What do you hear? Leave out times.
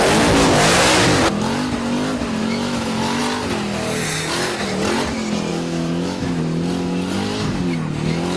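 Supercharged burnout cars' engines revving hard, with their pitch swinging up and down as the rear tyres spin in smoky burnouts.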